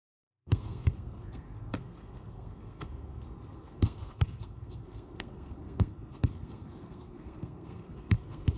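A football being passed against a brick wall: four passes, each heard as two sharp thuds less than half a second apart, the kick and the ball striking the wall, about every two seconds after a silent first second.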